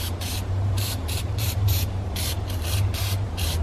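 Aerosol can of Easy-Off Fume Free oven cleaner sprayed onto a wire oven rack in short repeated bursts, about two or three a second. A steady low hum runs underneath.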